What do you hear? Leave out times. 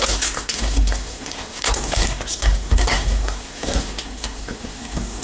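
Schnauzers scrabbling and playing around a plastic toy barn: irregular clicking and tapping of claws and paws on tile and plastic, with knocks of the toy.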